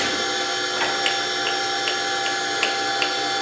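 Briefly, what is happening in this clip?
Manual surface grinder table cranked by its handwheel, sliding from end to end on roller-bearing ways.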